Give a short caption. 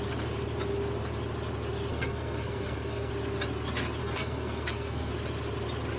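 Farm tractor engine running steadily while pulling a wheel hay rake.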